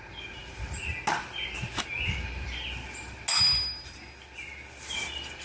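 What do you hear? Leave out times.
Cold Steel Sure Strike heavy steel throwing stars hitting a wooden log-round target.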